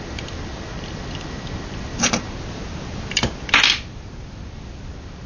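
Handling noise from a plastic scale model being worked by hand: a few faint ticks, then three short bursts of sharp clicks and knocks, the loudest a little past the middle.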